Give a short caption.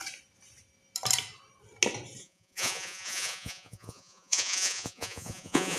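Handling of a Butterfly Rapid mixer grinder's steel jars and plastic lids: a string of sharp clicks and knocks as lids are fitted and jars set down, between stretches of crinkling plastic packaging.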